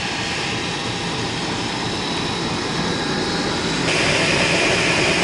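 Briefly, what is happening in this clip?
Diesel locomotive hauling a track relaying train of loaded flat wagons past at low speed: a steady engine hum under the rumble of rolling wheels.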